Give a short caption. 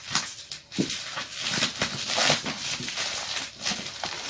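Plastic courier mailer bag being handled and opened by hand, rustling and crinkling irregularly with sharp crackles and clicks as the packing tape is pulled and cut with scissors.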